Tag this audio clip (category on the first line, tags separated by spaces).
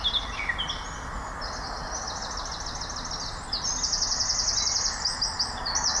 Soundscapes > Nature
phenological-recording natural-soundscape nature field-recording raspberry-pi meadow soundscape alice-holt-forest